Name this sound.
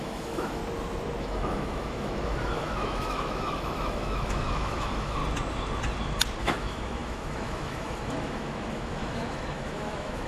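bicycle ride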